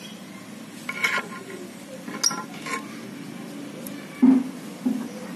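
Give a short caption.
A thin metal rod scraping and knocking inside a diesel intake manifold, chipping out thick EGR carbon deposits: irregular scrapes and metallic clinks.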